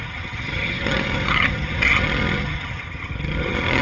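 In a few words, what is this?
motorcycle engine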